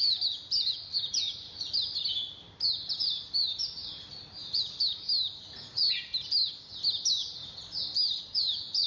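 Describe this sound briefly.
White-eye (mata puteh) singing from its cage: a long run of fast, high chirping phrases, each note sliding downward, in bursts separated by brief pauses.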